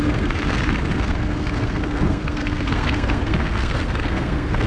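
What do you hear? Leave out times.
Wind buffeting the microphone of a handlebar-mounted camera on a moving bicycle: a steady, heavy, low rumble, with a faint wavering hum underneath.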